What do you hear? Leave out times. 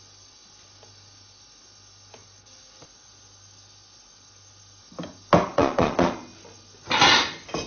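Kitchen utensils clinking and clattering: a spoon knocking against a mixing bowl and steel idli plates while rava idli batter is portioned into the moulds. A few light clicks come first.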